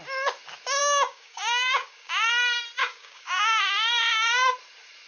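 A young infant, about three months old, crying in a string of about six wails with short breaths between them, the last one the longest. The mother takes it for a hunger cry.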